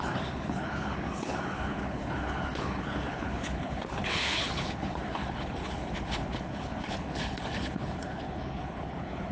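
Tennis ball being struck by a racket and bouncing on the court: a series of sharp knocks, irregularly spaced, over a steady low background hum, with a short hiss just after the middle.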